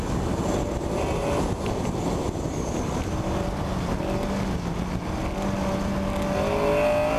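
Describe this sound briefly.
A car engine at full effort on an autocross course, its pitch rising as it revs and falling back again and again through acceleration, braking and gear changes, over a steady rushing noise.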